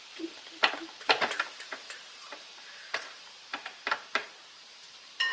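Kitchen utensils and pans being handled: scattered light clicks and knocks at irregular intervals, with a short metallic ring near the end.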